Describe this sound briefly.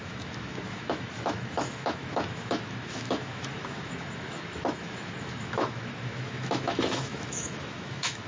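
Small garden birds chirping now and then in short high calls over a steady low background hum.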